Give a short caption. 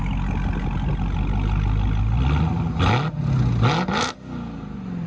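Dodge Charger Hellcat Redeye's supercharged 6.2 L Hemi V8 running loud and steady through a Borla ATAK cat-back exhaust.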